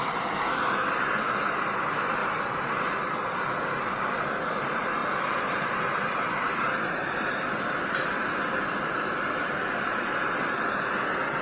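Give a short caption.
Oxy-fuel torch flame hissing steadily as it heats a cast iron exhaust manifold during brazing.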